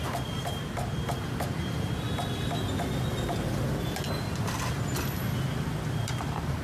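Steady street-traffic rumble. Over it, a run of light knocks, about three a second in the first two seconds, then a few sharper clinks later, as the noodle strainer and wooden chopsticks knock against the steel stock pot while rice noodles are blanched and tipped into a bowl.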